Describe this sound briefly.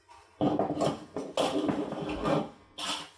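Hands rummaging in a cardboard box of plastic model-railroad buildings: cardboard rubbing and scraping.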